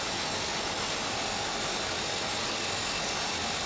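HO-scale model freight train running on the track: a steady, even running noise that does not change as the cars roll past.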